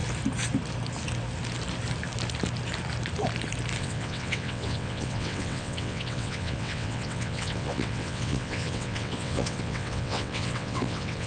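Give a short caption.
Weaning puppies lapping and smacking at wet puppy mash on a plate: faint, scattered wet clicks and slurps all through. A steady low hum runs underneath.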